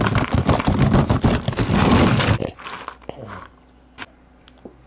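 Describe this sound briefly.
French bulldog crunching and chewing strawberries close to a microphone.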